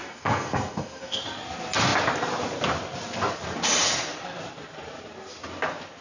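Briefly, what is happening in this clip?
Foosball table in play: irregular sharp clacks and bangs of the ball being struck by the rod figures and of the rods knocking in the table.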